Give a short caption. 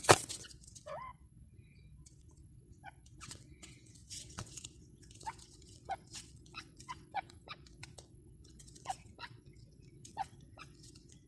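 Grey francolins pecking at dry, crumbly soil close to the microphone.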